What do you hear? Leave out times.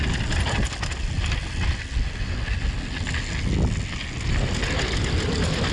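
Wind buffeting the microphone of a camera on a mountain bike descending a dirt trail, mixed with the tyres rolling over rocky dirt and the bike rattling over bumps in scattered knocks.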